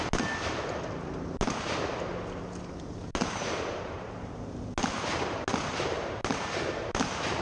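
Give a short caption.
Semi-automatic shotgun fired rapidly in a 3-Gun stage, about two dozen sharp shots.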